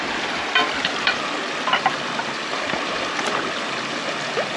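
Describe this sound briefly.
Shallow mountain stream flowing steadily over rocks.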